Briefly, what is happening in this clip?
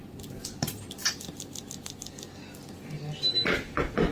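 A nearly empty plastic bottle of barbecue sauce is shaken upside down to get the last sauce out.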